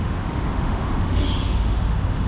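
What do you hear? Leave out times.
Steady city road traffic: a continuous rumble of passing vehicles, with a few short high squeaks over it.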